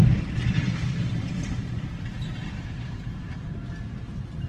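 A train locomotive smashes into a semi-trailer stuck across the level crossing: a sudden loud crash, then the train's rumble carries on and slowly dies down, heard from inside a car.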